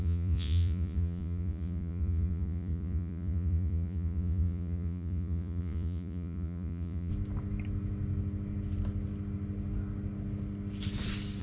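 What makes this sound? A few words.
paper rustling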